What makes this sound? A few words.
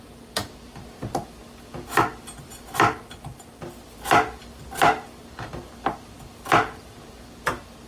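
knife chopping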